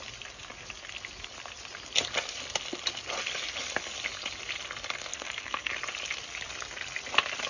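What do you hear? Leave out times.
Whitefish pieces deep-frying in hot oil in a pot.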